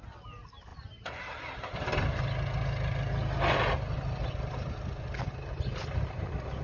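A heavy machine's diesel engine starting up about a second in, then running loudly and steadily, with a short hiss about three and a half seconds in.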